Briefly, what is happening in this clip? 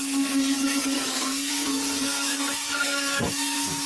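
Handheld angle grinder with an abrasive disc running against sheet metal: a steady whine with a hiss of abrasion.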